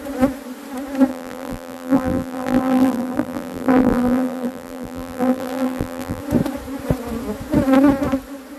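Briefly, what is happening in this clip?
Honeybees buzzing in a steady, dense hum around an opened hive during a frame inspection, with frequent short knocks and clicks over it.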